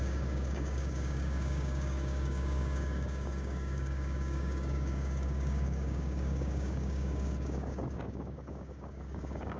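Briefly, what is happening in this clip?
An engine idling steadily.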